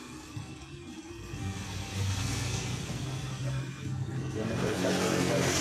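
A motor vehicle's engine running, getting louder about four and a half seconds in.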